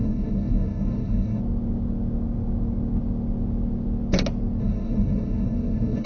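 A steady low mechanical hum, with a sharp click about four seconds in and a fainter click near the end from hands working at an old sewing machine's needle and presser foot.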